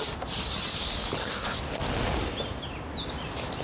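Wind rumbling on the microphone outdoors, with a gust of hiss fading just after the start, a couple of faint clicks, and a few faint bird chirps near the end.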